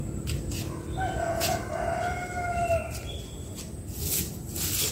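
A rooster crowing faintly: one crow about two seconds long that drops in pitch at the end. Soft rustles near the end.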